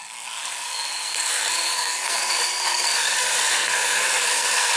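Milwaukee 12V cordless mini chainsaw spinning up to a steady high whine, then cutting into wood from about a second in, its pitch wavering slightly under load.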